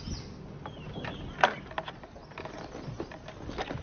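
A few scattered sharp clicks and knocks, the loudest about one and a half seconds in.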